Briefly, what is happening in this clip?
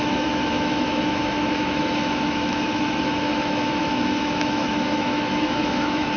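TIG welding arc on steel, run from a stick welder with a 2% lanthanated tungsten and argon shielding.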